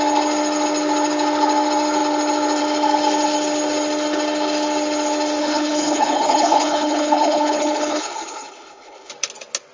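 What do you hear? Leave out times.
Milling machine spindle running with an end mill cutting a flat on a small metal part: a steady hum with a rough cutting hiss.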